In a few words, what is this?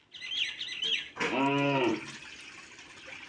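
farm animal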